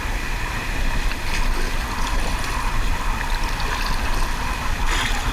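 Choppy sea water sloshing and splashing around a sea kayak, with a louder splash about five seconds in, over a steady low rumble of wind on the microphone.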